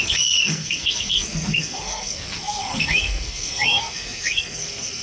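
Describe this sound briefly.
Caged European goldfinch and canary calling: many short, rising chirps in loose clusters.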